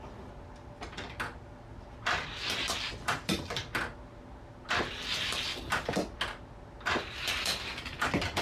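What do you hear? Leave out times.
Die-cast Hot Wheels cars sent one at a time from a plastic starting gate and rattling down the plastic track.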